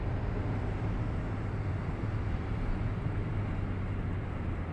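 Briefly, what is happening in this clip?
Steady road noise of a car driving at speed, heard from inside the cabin: a continuous low rumble with tyre and wind hiss over it.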